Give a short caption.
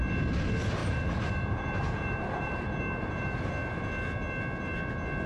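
Railroad crossing warning bells ringing steadily while the tail end of a freight train, a string of covered hopper cars, rolls through the crossing and rumbles away.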